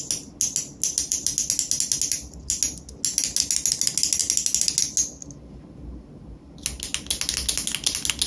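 A 3D-printed plastic fidget clicker clicked rapidly with the thumb in several quick runs of sharp clicks. After a pause of about a second and a half, the push button of a retractable click pen is clicked rapidly for about two seconds.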